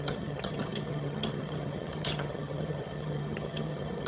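About half a dozen light, scattered clicks and taps, the sharpest a little past halfway through, from a finger pressing the front-panel menu buttons of a Bell Home Hub 4000 modem. A faint low hum runs underneath.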